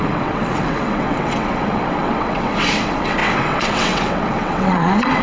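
Kitchen utensils being handled over a glass bowl: bamboo skewers and tongs give faint taps through the middle, then two sharp clicks about half a second apart near the end.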